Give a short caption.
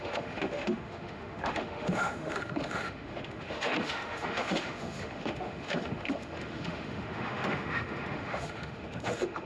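Small waves slapping against the hull of a small aluminium boat, in irregular knocks over a steady wash of water and wind. A fishing reel is cranked now and then as a hooked fish is played on a heavily bent rod.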